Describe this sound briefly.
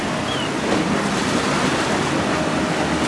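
Surf and wind noise with the low steady drone of sportfishing yachts' engines running at speed through chop.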